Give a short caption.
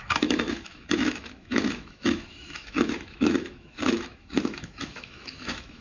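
Hard clear ice cubes being bitten and chewed: a rapid run of sharp cracks and crunches with brief pauses between mouthfuls.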